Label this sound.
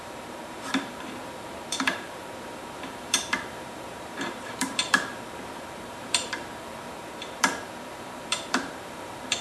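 screwdriver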